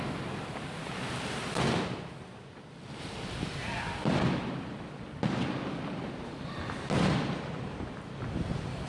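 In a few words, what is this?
fireworks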